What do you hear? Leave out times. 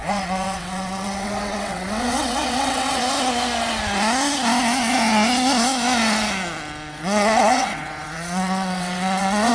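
Small nitro engine of a radio-controlled off-road car revving hard and easing off again and again as it is driven round a dirt track, its pitch rising and falling with the throttle, with a couple of brief drops where the throttle is let off.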